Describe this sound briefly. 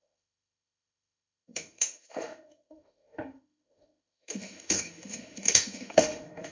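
Industrial lockstitch sewing machine stitching in short, irregular bursts with metallic clattering, finishing off a seam.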